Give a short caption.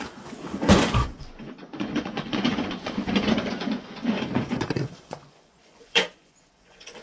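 Two-stage gas snowblower: scattered knocks and rustles of handling.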